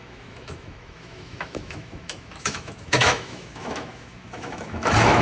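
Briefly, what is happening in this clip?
Metal shelf of a spiral-coil snack vending machine being handled as it is moved to a new height.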